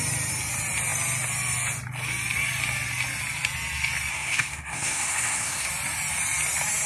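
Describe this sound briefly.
Small electric motors and plastic gearboxes of a toy RC bulldozer whirring as it drives its tracks.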